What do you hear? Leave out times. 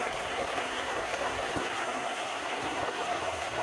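Shallow mountain trout stream running over rocks in a riffle: a steady rushing of water.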